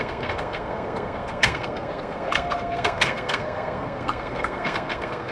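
Marbles rolling down a race track: a steady rolling noise with irregular sharp clicks as they knock against one another and the track's pegs and barriers.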